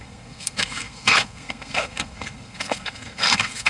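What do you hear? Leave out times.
Scattered light clicks and scrapes of small plastic parts being handled: 3D-printed case clips picked up and pressed onto the edge of a Commodore 64's plastic case.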